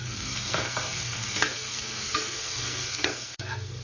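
Sliced onions sizzling in hot ghee in a pressure cooker while a metal ladle stirs them, scraping against the pan about once a second. The sizzle drops suddenly about three and a half seconds in.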